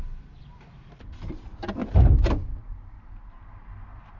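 A few dull knocks and thumps: a short one at the start, then a cluster of three or four about two seconds in.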